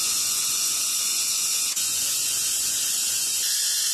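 Homemade Tesla coil's high-voltage discharge, sparking from a wire tip, making a steady crackling hiss with a brief break about two seconds in.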